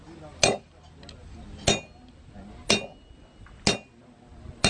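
Blacksmith's hammer striking a hot iron bar on an anvil, five blows about a second apart, each with a short metallic ring, straightening the bar.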